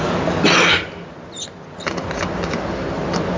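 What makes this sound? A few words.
cough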